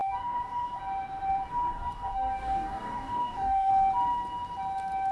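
Japanese ambulance siren sounding its two-tone hi-lo 'pee-poh' call, a higher and a lower steady note taking turns about every two-thirds of a second.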